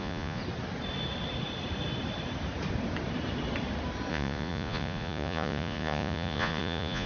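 Steady outdoor traffic rumble, with a few sharp knocks in the second half and some high held tones.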